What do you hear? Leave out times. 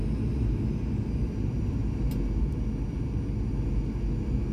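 Passenger aircraft cabin noise on final approach: a loud, steady low rumble of engines and airflow.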